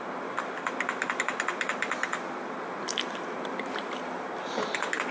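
Delete key on a computer keyboard mashed rapidly, a fast run of key clicks for about two seconds, a few stray clicks, then another quick burst near the end. It is tapped repeatedly during boot to enter the BIOS setup.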